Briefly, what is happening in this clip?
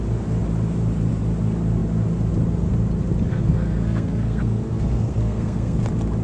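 A sailboat's auxiliary engine running steadily under power, with wind on the microphone and water splashing in choppy seas.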